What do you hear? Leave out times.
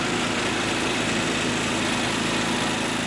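John Deere tractor engine running steadily while driving, at an even pitch and loudness throughout.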